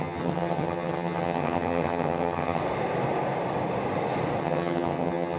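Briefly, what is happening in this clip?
Long rake of bogie aggregate hopper wagons of a stone train rolling past close by at speed: a loud, steady running noise of steel wheels on rail.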